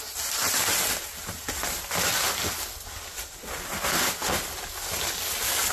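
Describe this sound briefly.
Rustling and handling of packaging as a shipping pallet is unwrapped, with irregular knocks.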